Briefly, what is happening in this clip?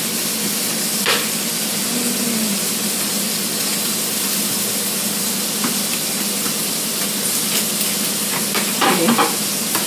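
Steady sizzle of burger meat frying in a pan.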